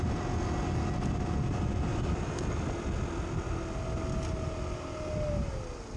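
Kymco Agility City 50 four-stroke scooter engine running under way, under heavy wind buffeting on the chest-mounted microphone; near the end the engine note falls and quietens as the throttle is eased off.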